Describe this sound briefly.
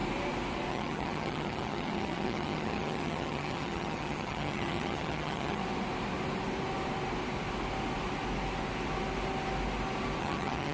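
Steady, loud whir and hum of an electric locomotive standing with its ventilation blowers running.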